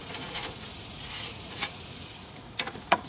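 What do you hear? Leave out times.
Scattered metal clicks and short scrapes from a socket wrench and a nut being worked off the studs of an AC line fitting on the condenser.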